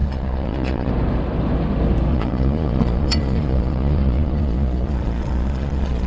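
Boat engine running steadily with a low, even hum, the engine that powers the deck hydraulics. A few light clicks come from rope and metal hardware being handled.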